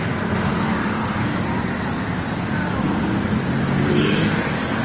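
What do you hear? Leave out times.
Steady road traffic: engines and tyres of cars and trucks passing on a busy city avenue, with a low engine hum under a constant rush of noise.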